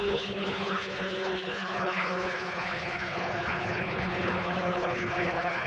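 Racing motorcycle engines at high revs as a group of bikes passes, one steady engine note that dips slightly in pitch about halfway through.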